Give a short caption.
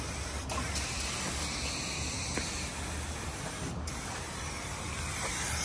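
Aerosol spray paint can hissing steadily as paint is sprayed onto a car's bodywork.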